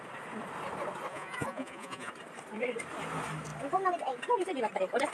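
People's voices over a steady background noise, with one voice becoming clear and close from about three and a half seconds in.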